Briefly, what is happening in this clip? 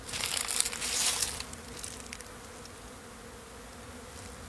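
Bees buzzing around flowering willow catkins, a steady low hum throughout.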